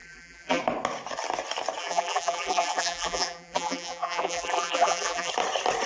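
A metal fork beating eggs into a liquid mix of yeast water, yogurt and oil in a ceramic bowl, scraping and clinking against the bowl in quick strokes. It starts about half a second in and pauses briefly near the middle.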